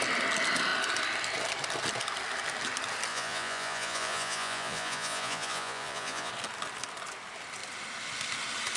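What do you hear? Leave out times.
Model diesel train running on a layout: a steady engine-like running sound with many small clicks of wheels on the track.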